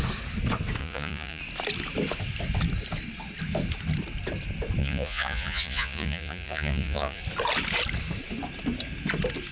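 Wind rumbling on the microphone aboard a small fishing boat, with scattered irregular knocks and taps against the boat.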